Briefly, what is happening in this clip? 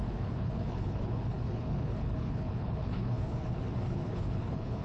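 Tram running steadily along street track, heard from inside the passenger cabin.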